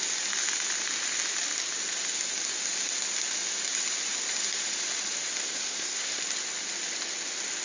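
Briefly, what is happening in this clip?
Cabbage, carrot and green pepper stir-frying in a hot pan: a steady sizzle.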